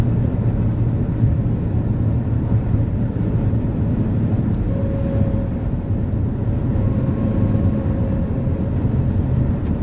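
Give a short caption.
Cabin noise of a Renault Laguna III GT 180 (2.0 dCi diesel) cruising on the motorway: a steady low rumble of engine, tyres and wind.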